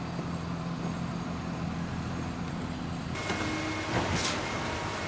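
Concrete mixer truck's diesel engine running steadily. About three seconds in it gives way to louder construction machinery with a steady high whine.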